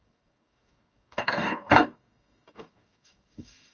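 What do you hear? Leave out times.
Metal parts of an FX Dreamline air rifle's barrel system being handled and taken apart.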